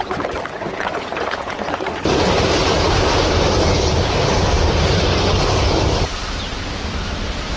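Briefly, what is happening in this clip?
Seaside surf and wind ambience that changes abruptly.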